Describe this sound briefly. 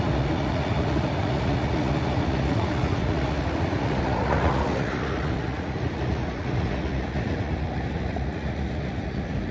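Train running across a steel truss railway bridge.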